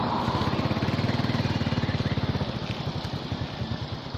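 A small engine idling with a fast, low, even throb, which thins into separate beats in the second half.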